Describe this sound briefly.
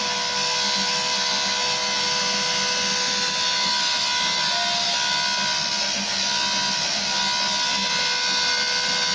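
Electric pet hair clippers running steadily with a constant whine as they trim a dog's coat.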